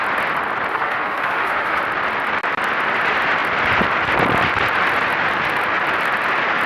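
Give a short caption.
Steady rush of wind and water from an A-Class catamaran sailing at about ten knots, heard as an even hiss on the camera's microphone, with hull spray visible alongside.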